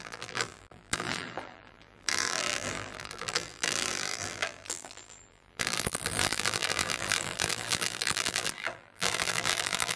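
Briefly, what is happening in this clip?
Ratchet wrench turning out a BMW E46's rear camber arm bolt that has just come free.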